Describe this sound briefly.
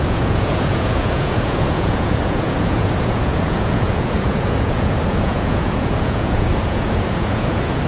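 Fast mountain stream rushing over rocks in white-water rapids: a loud, steady rushing of water.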